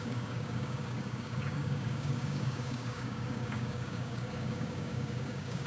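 Boat engine running steadily at low speed, a constant low hum with a thin steady whine above it.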